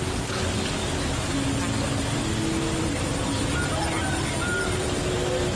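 A flying insect buzzing, its pitch wavering as it comes and goes, over a thin steady high insect drone, with a couple of faint ticks.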